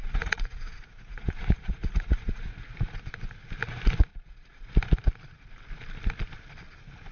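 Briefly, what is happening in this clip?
Giant mountain bike riding fast down a dirt trail.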